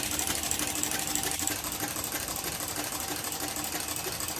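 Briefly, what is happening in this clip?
Fuel injectors on a flow-test bench firing rapidly into glass beakers: a fast, even mechanical clicking with a steady hum underneath, slowly growing fainter.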